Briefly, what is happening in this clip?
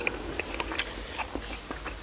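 Close-up eating sounds: chopsticks clicking against a porcelain rice bowl while a man takes in and chews mouthfuls of rice.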